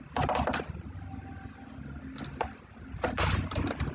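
Computer keyboard keystrokes in short bursts: a quick run of clicks near the start, two more around two and a half seconds in, and another run near the end.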